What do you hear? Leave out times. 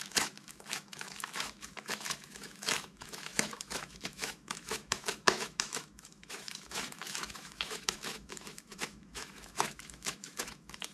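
Red slime being kneaded, squeezed and stretched by hand, making rapid, irregular sticky clicks and crackles.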